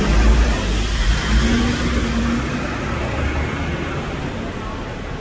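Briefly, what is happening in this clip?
City street traffic: a large coach bus pulls past close by.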